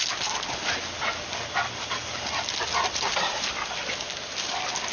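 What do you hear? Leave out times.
Two Greater Swiss Mountain Dogs romping and chasing, their claws clicking and scrabbling on concrete in quick clusters of sharp ticks that come and go as they run and turn.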